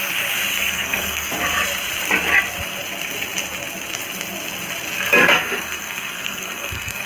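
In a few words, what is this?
frying fish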